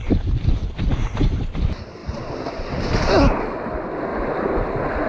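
Irregular knocks and thumps on a body-worn camera while a runner jogs. About two seconds in the sound changes abruptly to a steady rush of wind noise on the microphone and water splashing as runners wade through muddy water.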